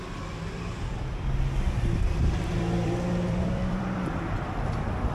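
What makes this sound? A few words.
van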